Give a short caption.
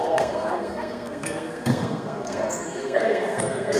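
A basketball bouncing on a hardwood gym floor amid the voices of players and spectators, echoing in a large hall.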